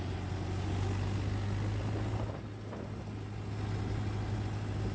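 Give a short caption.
Swaraj 843 XM tractor's three-cylinder diesel engine running at road speed, heard from the driver's seat.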